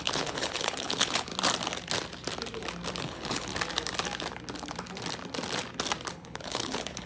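Thin plastic wrapper crinkling as it is peeled off an ice cream cone, an irregular crackle that gets louder near the end.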